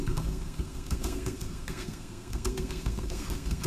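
Typing on keys: a faint, quick, irregular run of key clicks.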